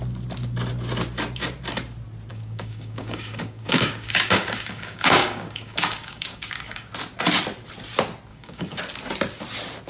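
Packing tape on a cardboard box being slit with a scissors blade, then the flaps pulled open with a run of sharp crackling rips of tape and cardboard, loudest about four and a half seconds in.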